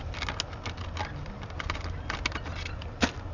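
Plastic lure packaging and a cardboard box being handled: irregular light crinkles and clicks, with one sharper click near the end.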